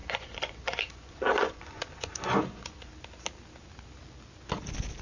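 Plastic squeeze tube of peeling gel being handled: several sharp plastic clicks as its clear snap cap comes off, then a few short scratchy rustles as the fingers work at the nozzle.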